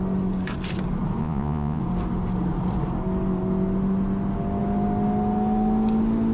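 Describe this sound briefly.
Honda Civic Type R's turbocharged 2.0-litre four-cylinder engine pulling hard on track, heard inside the cabin over tyre and road noise. Its pitch climbs slowly.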